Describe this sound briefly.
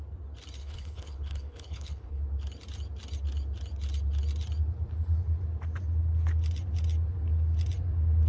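Three EMD GP40-2 diesel locomotives, two GP40-2LWs and a GP40-2R, approaching and passing at speed, with their deep engine rumble growing steadily louder.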